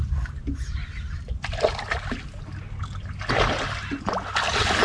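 Hooked fish splashing and thrashing at the water's surface in irregular bursts, loudest near the end, over a low steady rumble.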